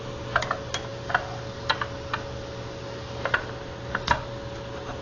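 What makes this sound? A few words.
water tap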